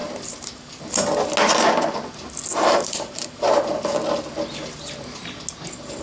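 Masking tape being peeled off the cut end of a steel clock mainspring and handled in gloved fingers: scattered soft rustles and crinkles with a few light clicks.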